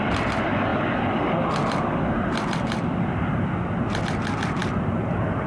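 Twin-engine business jet landing, its engines giving a steady rushing noise, with short bursts of rapid clicking about five times over it.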